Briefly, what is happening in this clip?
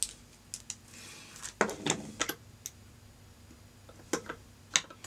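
Scattered clicks and light metallic clinks of fly-tying tools being handled and set down at the vise.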